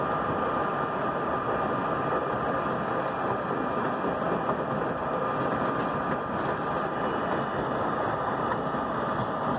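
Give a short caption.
R32 subway train running on the rails, heard from inside the front car: a steady rumble and clatter of wheels on track.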